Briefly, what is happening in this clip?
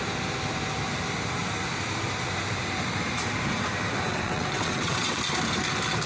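Tracked launch tractor's diesel engine running steadily as it tows a lifeboat on its carriage.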